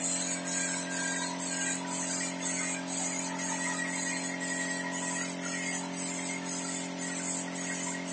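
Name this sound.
spray gun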